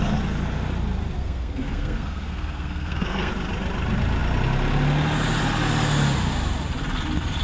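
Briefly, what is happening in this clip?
John Deere 5055E tractor's diesel engine running under load as it pushes snow with a front blade, revving up and down several times.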